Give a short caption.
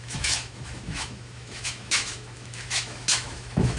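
Handling noises: scattered short rustles and light knocks.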